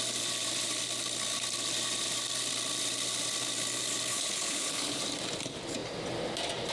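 Food processor motor running steadily, its blade chopping onion, green pepper, pepperoncinis and a whole lemon into a fine mince. The motor stops about four seconds in, followed by a few clicks and knocks near the end.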